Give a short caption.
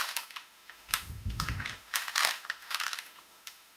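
A Clover Chips plastic snack bag crinkling as hands turn it over and squeeze it, in bursts of sharp crackles.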